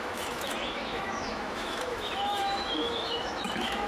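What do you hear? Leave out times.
Small birds chirping and whistling in short calls.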